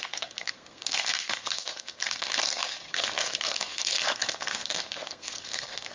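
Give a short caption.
Foil wrapper of a Pokémon trading-card booster pack crinkling and crackling in the hands as it is opened.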